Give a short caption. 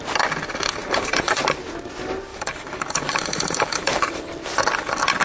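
Blum straight-arm steel cabinet hinges being handled and screwed onto a cabinet door with a hand screwdriver: scattered sharp metallic clicks and clinks.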